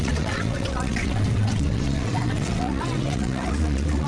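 Low, steady engine drone of a moored passenger ferry, with faint chatter from people walking by.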